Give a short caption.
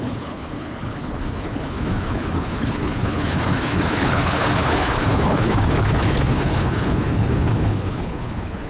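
First-generation Toyota Tundra pickup with a truck camper driving past on a gravel road.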